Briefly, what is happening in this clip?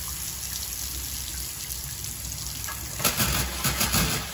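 Water running from an open single-handle Moen bathroom faucet into the sink basin, a steady splashing that slowly grows fainter as the line drains with the house's water supply shut off.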